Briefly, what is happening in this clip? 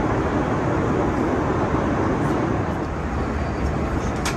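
Steady cabin noise of an Airbus A340 airliner in flight.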